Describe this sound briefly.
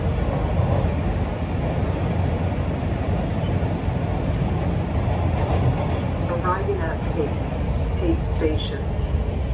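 Toronto subway train heard from inside the car, running with a steady heavy rumble as it comes into a station.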